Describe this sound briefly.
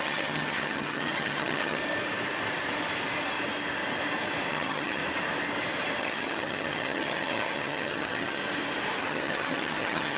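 Loaded tank cars of a freight train rolling past at speed: a steady rumble and clatter of steel wheels on the rail, with a thin, steady high squeal from the wheels.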